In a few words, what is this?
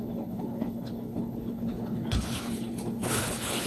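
paper napkin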